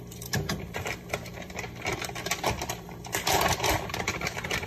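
Metal tongs clicking and scraping against a pot while tossing spaghetti, with irregular sharp clacks. A cluster of louder clacks comes a little past halfway, as the tongs are laid across the pot.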